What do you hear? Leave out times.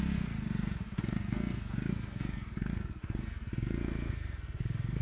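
Bajaj Dominar 400's single-cylinder engine pulling at low speed over a slippery mud-and-grass track. The throttle is opened and eased off again and again.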